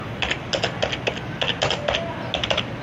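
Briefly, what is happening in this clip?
Computer keyboard typing.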